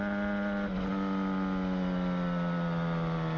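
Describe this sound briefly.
Suzuki GSX-R750's inline-four engine running hard through a series of bends.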